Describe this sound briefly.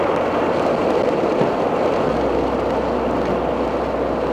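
Turbocharged 2.2-litre four-cylinder of a 1987 Dodge Daytona Shelby Z running at a steady cruise, mixed with tyre and road noise, heard from inside the car.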